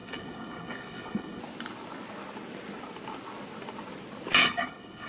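A metal fork picking at food in a plastic takeout tray: a few faint clicks, then one sharp clack about four and a half seconds in.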